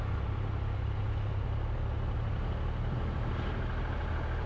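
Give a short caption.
Onboard sound of a Triumph Tiger 1200 motorcycle being ridden: its three-cylinder engine running with a steady low rumble.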